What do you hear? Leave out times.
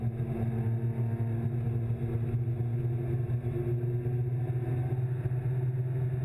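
BMW E36 325's M50 inline-six race engine running hard at speed, heard from inside the stripped cabin, its note climbing and falling with the throttle and gear changes over a steady low drone.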